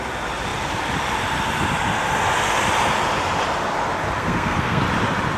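Road traffic on a roundabout: a steady noise of tyres and engines from passing vehicles, swelling as a vehicle goes by about one and a half to two and a half seconds in.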